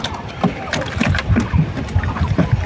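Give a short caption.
Bamboo fish trap rattling and knocking against wooden boat planks as it is tilted and shaken to empty out small fish, giving many irregular sharp clicks and taps.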